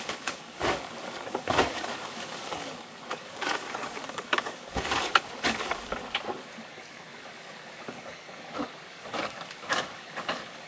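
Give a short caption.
Irregular rustling and crackling of leaves and twigs, in scattered clusters of short snaps.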